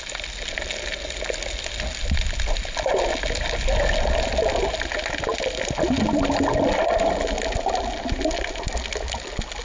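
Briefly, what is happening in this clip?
Muffled underwater sound through the camera.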